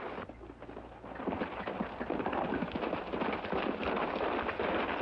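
Hoofbeats of two horses galloping on a dirt trail. They start about one and a half seconds in and grow louder as the horses come closer.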